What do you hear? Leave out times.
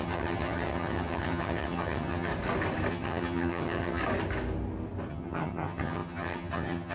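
Wire whisk beating sugar into red gelatin liquid in a plastic tub, a rapid continuous clatter of the wires against the tub.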